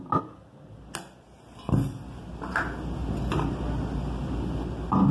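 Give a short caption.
Handling noise: small metal stove parts knocked and set down on a workbench.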